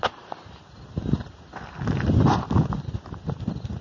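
A single sharp click just after the start, then soft, irregular shuffling and low thuds: footsteps and handling noise as the camera is carried closer along the rifle.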